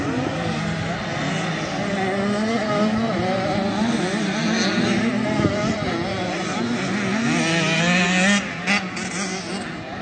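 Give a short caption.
Several motocross bikes revving and changing pitch as they race around a dirt track, the engine notes rising and falling over one another as riders open and close the throttle through the corners and jumps.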